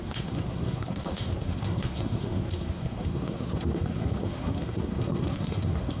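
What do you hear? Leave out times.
Fire crackling: irregular sharp pops and snaps, a few louder ones among many faint ones, over a low steady rumble.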